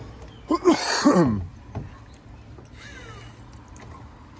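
A short wordless vocal sound from a person about a second in, breathy, with a falling pitch, followed by a faint click.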